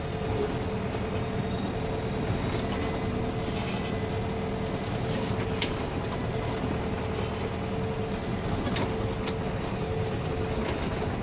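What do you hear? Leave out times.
John Deere tractor's diesel engine running steadily under load while pushing a front-mounted snow plow through fresh snow, with a few short sharp knocks and clanks.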